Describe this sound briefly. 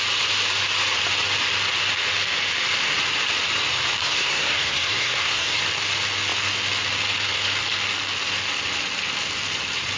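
Whipped egg-and-rice batter foam deep-frying in a pan of hot oil.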